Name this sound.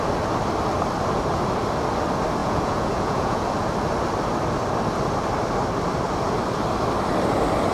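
stream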